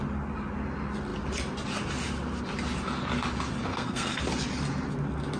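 Paper pages of a softcover sketchbook being flipped by hand, with a few short, crisp rustles and snaps around the middle, over a steady low hum.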